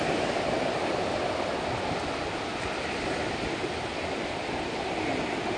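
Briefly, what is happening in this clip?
Small waves breaking on a sandy beach and washing up the shore, the surf swelling each time a wave breaks and easing between.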